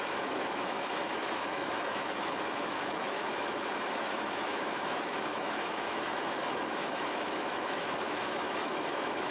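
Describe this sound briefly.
Steady road and wind noise of a car driving at speed, an even hiss with little low rumble and no change in level.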